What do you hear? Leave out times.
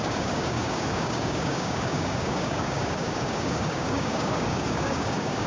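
Mountain stream rushing over rocks: a steady, even rush of fast-flowing water.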